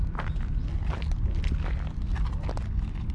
path, Shoseien, Kyoto - ...
garden sonority, steps, gravel path